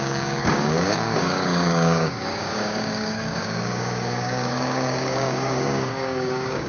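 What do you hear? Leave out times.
Demolition-derby Chevrolet Lumina's engine heard from inside the gutted cabin, revving up and falling back again and again as the car manoeuvres.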